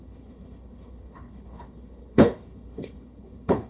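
Three sharp knocks about half a second apart in the second half, from things being moved about in a kitchen cupboard while an ingredient is searched for, after a quiet stretch of room tone.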